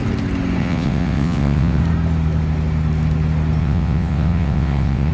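McLaren Senna GTR's 4.0-litre twin-turbocharged V8 at low revs. Its pitch drops in the first half-second, then it settles into a steady idle.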